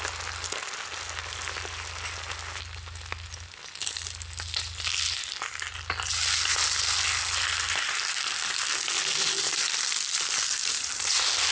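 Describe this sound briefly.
Food frying in a pan, a steady sizzle with many small crackles and pops.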